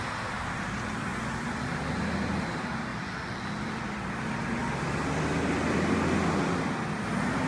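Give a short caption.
Road traffic led by a diesel semi-truck's engine pulling through the intersection, its low engine note rising and falling several times as it gathers speed.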